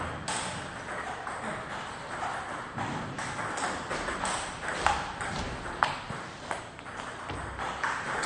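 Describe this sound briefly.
Table tennis rally.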